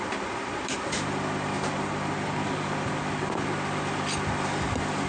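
Sharp clicks and taps of tools being picked up and set down on a workbench, the loudest about a second and a half, three, and four and a half seconds in. A steady low hum starts about a second in.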